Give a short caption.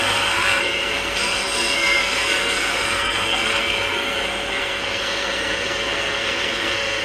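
Wood lathe running steadily while a parting tool, held like a skew, shaves a small bocote tenon down to size: a constant motor hum with the light sound of the cut over it.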